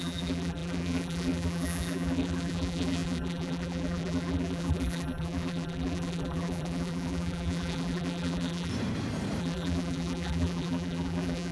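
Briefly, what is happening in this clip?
BNSF double-stack container train rolling past, its well cars' wheels making a steady loud rumble on the rails, with short high wheel squeals now and then.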